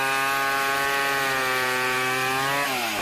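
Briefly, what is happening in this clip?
Stihl 070 two-stroke chainsaw running hard while ripping lengthwise along an acacia mangium log, the chain cutting steadily through the wood. A few times the engine pitch dips sharply and swings back up in quick wobbles before settling into its steady note again.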